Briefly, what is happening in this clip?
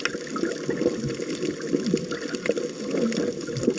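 Water moving and splashing.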